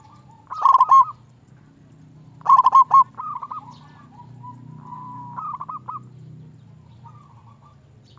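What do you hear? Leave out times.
Zebra dove (perkutut) singing.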